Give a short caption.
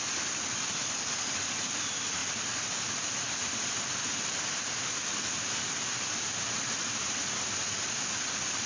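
Steady rush of fast-flowing stream water, an even noise with a constant high hiss over it.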